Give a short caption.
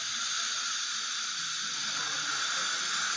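Dental suction tube hissing steadily as it draws air from the patient's mouth.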